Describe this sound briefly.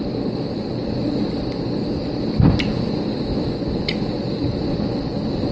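Fingers working at a small sealed jar of holographic nail glitter while trying to open it: faint handling clicks over a steady low hiss.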